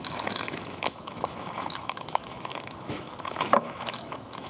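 Crinkling of a plastic slime-kit packet with irregular small clicks and taps as small heart pieces are emptied out of it.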